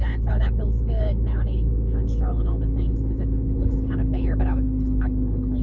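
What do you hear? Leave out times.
Steady engine and road drone inside a moving Jeep's cabin, with a woman talking over it now and then.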